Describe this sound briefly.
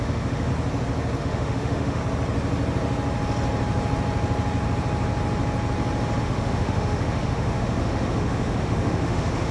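Large mobile crane's diesel engine running steadily while it carries a heavy lift.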